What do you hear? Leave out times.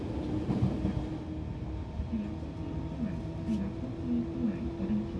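Seibu 2000 series electric train under way.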